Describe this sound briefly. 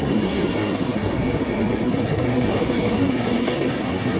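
Locomotive-hauled SBB passenger train rolling past close by: a steady rumble of steel wheels on rail with clatter from the coaches.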